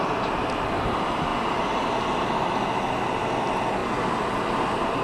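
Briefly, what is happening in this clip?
Parked jet aircraft running on the ground: a steady, even rushing noise with no breaks.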